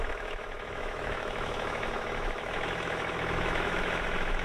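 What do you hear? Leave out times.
John Deere 3039R compact tractor's diesel engine running steadily while the front loader is worked.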